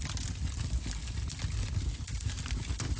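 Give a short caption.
A person chewing a mouthful of instant ramen noodles close to the microphone.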